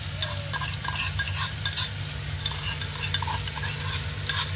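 Ginger-garlic paste frying in hot oil in a kadhai, sizzling steadily with many small crackles and pops as it is stirred in the pan.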